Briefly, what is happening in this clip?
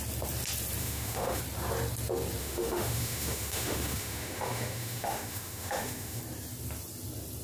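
Burger bun frying in ghee and butter in a pan, sizzling.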